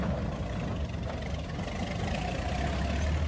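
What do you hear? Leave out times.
Nashorn tank destroyer driving on its tracks, its engine running with a steady, heavy low rumble.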